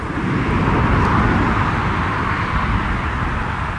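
A road vehicle passing by: a rush of tyre and engine noise that swells about a second in and slowly fades away.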